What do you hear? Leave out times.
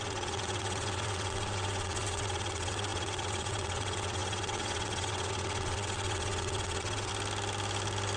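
Steady mechanical running hum with a constant high whine, unchanging throughout.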